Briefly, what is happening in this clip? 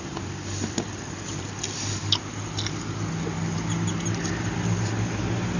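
Close-up eating sounds: wet chewing and lip smacks heard as short sharp clicks.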